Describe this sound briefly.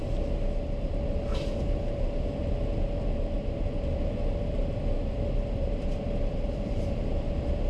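Steady cabin noise inside a Boeing 787-8 airliner in flight on descent: a low rumble of airflow and engines with a constant hum tone.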